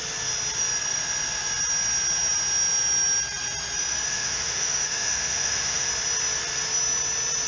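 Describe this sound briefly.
Electric drill held in a StrongArm magnetic drill base, boring into the steel of a thin-skinned gun safe.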